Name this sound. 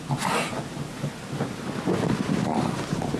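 dog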